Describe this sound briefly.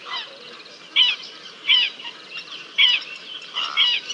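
Animal calls.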